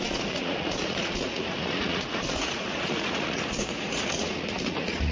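Many fireworks and firecrackers going off at once, a dense, continuous crackle of rapid pops and bangs, with a deeper thump near the end.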